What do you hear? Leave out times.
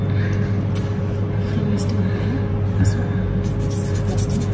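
Steady low hum with a few faint clicks and taps from a small glass perfume bottle being handled.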